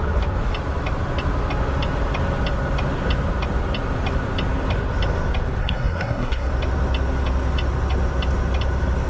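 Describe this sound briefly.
Semi truck driving down the highway: steady engine drone and road rumble.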